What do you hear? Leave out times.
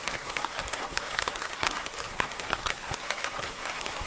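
Light rain falling on an umbrella: a steady, dense run of small drop ticks.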